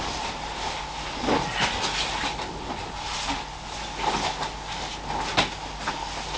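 Scattered small clicks and knocks of a thin plastic cup being handled as fingers pick fruit chunks out of it, over a steady low hum.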